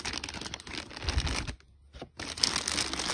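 Clear plastic bag around a robot vacuum crinkling as it is handled in its cardboard box, with a dull bump about a second in and a short pause just after.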